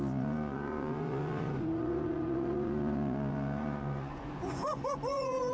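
Chevrolet Corvette C8 Stingray's 6.2-litre V8, through an ARMYTRIX valvetronic catback exhaust, heard from inside the cabin while accelerating. The engine note climbs in pitch, drops at an upshift about one and a half seconds in, then climbs again and levels off.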